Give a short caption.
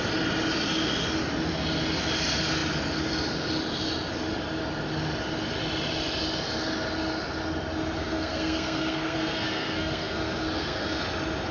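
Boeing 777-200ER's twin turbofan engines running at low thrust as the airliner taxies past, a steady jet noise with a constant high whine over it.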